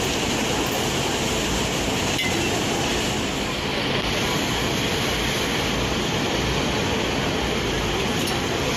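Steady outdoor background noise with no clear single source, broken by one sharp click about two seconds in.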